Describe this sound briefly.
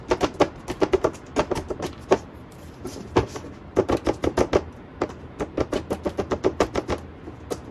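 Small laser-cut pieces being pushed out of the corner slots of an MDF board by hand.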